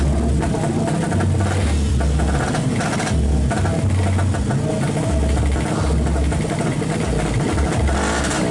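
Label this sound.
motorcycle engine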